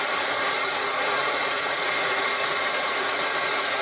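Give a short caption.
Electric embossing heat tool running steadily, a constant rush of hot air with a faint whir, held on a stamped paper banner to heat-emboss it.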